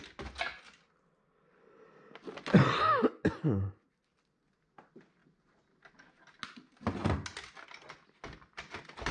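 Plastic and metal parts of a MICROS touchscreen POS terminal knocking and clattering as it is handled and taken apart, in two spells of short clicks and knocks. About two and a half seconds in there is a louder short sound with a bending pitch.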